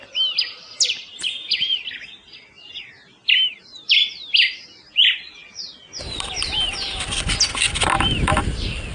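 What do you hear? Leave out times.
Small birds chirping in short repeated calls.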